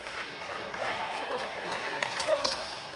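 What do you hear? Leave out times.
Table tennis ball in play: a run of sharp, irregular clicks of the ball striking the bats and the table, with voices in the hall.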